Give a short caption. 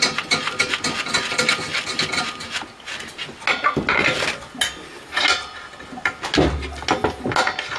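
Irregular metal clinks, knocks and scraping of steel pipe fittings being handled and seated on the metal lid of a homemade still's boiler as its dry steamer is installed.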